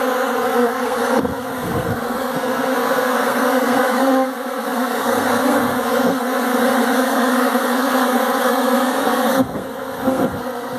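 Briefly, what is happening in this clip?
A dense crowd of honeybees buzzing as they fly around and feed.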